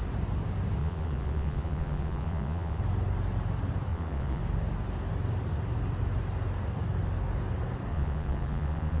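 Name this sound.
insects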